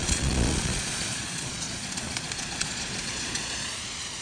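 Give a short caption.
Handheld mist nozzle on a hose hissing loudly as it sprays a polyphosphate fire-suppressant mist.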